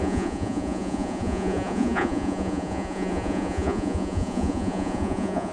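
Kikinda URB-1000-A surface grinder running with a steady hum of several tones while its cross feed moves at the slow feed rate. There is a short click about two seconds in and a fainter one about three and a half seconds in.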